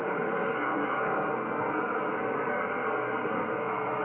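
Steady receiver hiss and band noise from a ham radio transceiver's speaker as the VFO is tuned across the 10-metre band in upper sideband, with faint steady tones in the noise and no voice coming through.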